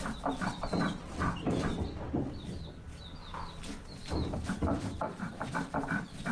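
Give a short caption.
Cooked maize being ground into masa on an ancient Maya stone metate: the hand stone scrapes and knocks against the grinding stone in repeated back-and-forth strokes. Short high chirps repeat throughout.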